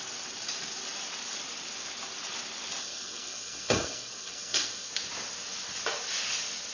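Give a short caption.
A spoon stirring a thick cream-sauce stew of chicken, apples and prunes in a stainless steel sauté pan, the sauce sizzling steadily over the heat. A few sharp knocks of spoon against pan punctuate it.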